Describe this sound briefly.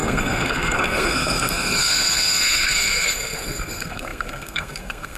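Scuba diver breathing through a regulator underwater.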